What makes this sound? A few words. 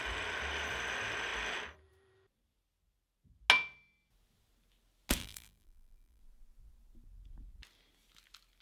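milling machine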